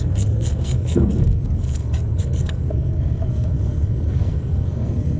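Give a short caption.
Cordless power tool loosening the bolts of a rear transmission mount crossmember, running in short rattling bursts.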